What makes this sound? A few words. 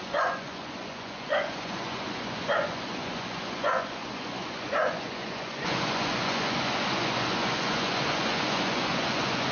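dog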